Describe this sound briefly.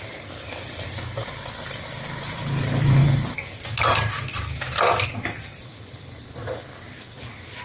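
Jaggery-batter fritters deep-frying in oil in a karahi, giving a faint steady sizzle.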